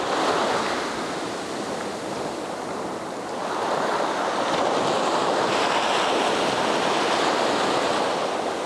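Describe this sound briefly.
Small shorebreak waves breaking and washing up a sand beach.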